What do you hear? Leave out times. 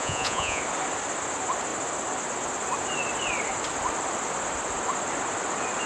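Steady, high-pitched drone of insects in the vegetation.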